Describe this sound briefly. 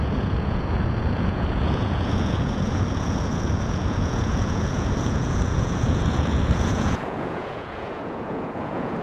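Airflow rushing over the onboard camera microphone of a Great Planes Fling 2-metre electric sailplane in flight.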